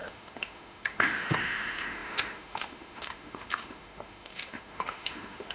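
A person chewing a mouthful of Emmentaler cheese, with irregular wet mouth clicks and smacks, and a breathy rush for about a second and a half soon after the start.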